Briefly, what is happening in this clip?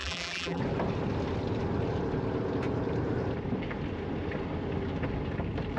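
Small outboard motor on an aluminium dinghy running at speed, with the wash of water along the hull.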